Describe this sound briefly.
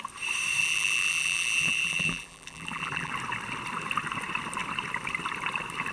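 Scuba diver breathing through a regulator underwater.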